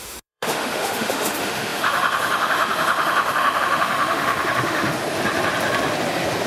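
O gauge model LNER A4 locomotive and its coaches running past on the track, wheels rolling over the rails. The sound starts abruptly about half a second in and is loudest for a few seconds while the locomotive goes by.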